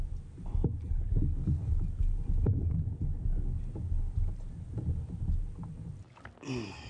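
Kayak on the water, with wind buffeting the microphone as a low, rough rumble and dull knocks from the hull and gear every second or so. Near the end the rumble fades and a short sound falling in pitch is heard.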